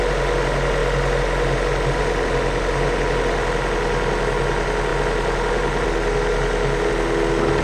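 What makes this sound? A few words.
car engine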